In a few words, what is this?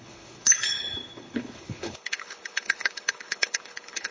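screwdriver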